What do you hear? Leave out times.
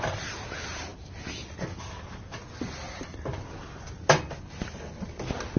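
Scattered knocks, scrapes and rustling of a gloved hand working among bent sheet metal and shredded cardboard inside a blown-apart washing machine drum while setting a firecracker in place.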